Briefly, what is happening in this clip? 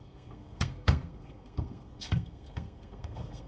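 Irregular thuds of a football being kicked and trainers stepping and scuffing on hard ground close by, about eight knocks.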